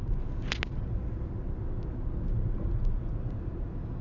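Inside a moving car: a steady low rumble of engine and tyre noise while driving. Two short clicks just under a second in.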